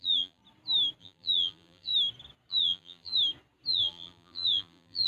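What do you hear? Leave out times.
Wild quail chick peeping.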